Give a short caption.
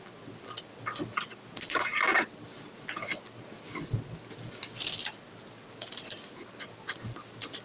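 A sheet of paper being folded and creased by hand: irregular crisp rustles, slides and snaps of the paper as fingers run along the folds.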